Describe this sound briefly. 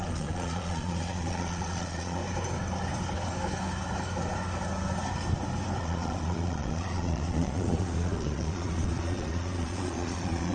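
Kubota rice combine harvester's diesel engine running steadily under load as it cuts rice.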